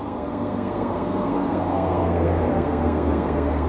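Steady background noise: an even hiss over a low hum, swelling slightly in the middle, with no distinct events.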